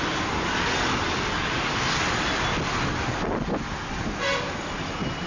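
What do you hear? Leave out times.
Busy street traffic: a steady rumble of motorbikes and cars.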